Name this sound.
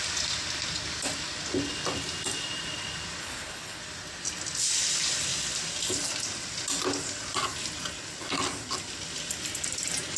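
frying oil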